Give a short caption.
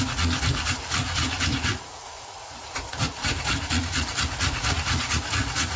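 Food being grated on a small handheld metal grater.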